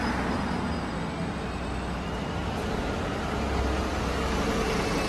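A car and then a city bus driving past close by on a street, with tyre noise and engines running. A deeper engine rumble swells about three and a half seconds in as the bus goes by.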